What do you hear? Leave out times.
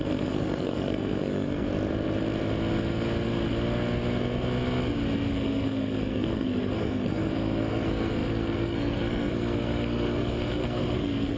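Dirt bike engine running under way, its revs climbing and dropping back several times as the rider works the throttle, heard from the rider's helmet camera.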